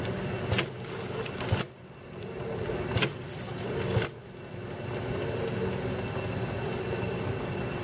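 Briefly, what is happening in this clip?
Automatic wrap-around bottle labeling machine running.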